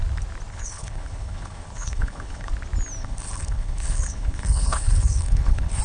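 Fishing reel's drag buzzing in short repeated bursts as a hooked pike pulls out line. Wind rumbles on the microphone, and a faint high falling chirp repeats about once a second.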